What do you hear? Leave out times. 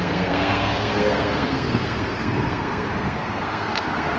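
Road traffic passing on a busy multi-lane street: steady tyre and engine noise.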